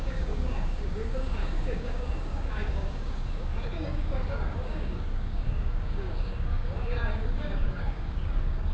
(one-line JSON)
{"title": "THSR Chiayi Station, 太保市崙頂里 - in the station square", "date": "2017-04-18 08:32:00", "description": "in the station square, Bird call, Traffic sound, Taxi driver", "latitude": "23.46", "longitude": "120.32", "altitude": "14", "timezone": "Asia/Taipei"}